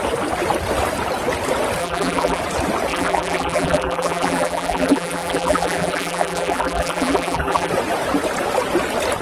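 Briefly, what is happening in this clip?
Shallow river water running close by over stones and between shelves of ice, a steady rushing and gurgling.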